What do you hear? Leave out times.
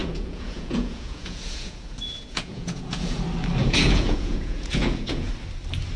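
Inside a Schindler 5500 traction lift car, a floor button is pressed and the sliding doors close with a series of clunks.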